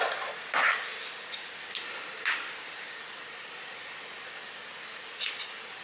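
Small fly-tying scissors snipping: about six short, sharp clicks spread out over several seconds, with quiet between them.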